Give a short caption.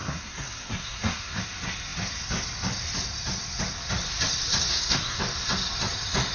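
Steam exhaust beats and hiss from BR Standard Class 7 'Britannia' 4-6-2 No. 70013 'Oliver Cromwell', a two-cylinder locomotive, as it pulls away. The beats come in a steady rhythm and grow louder as it approaches.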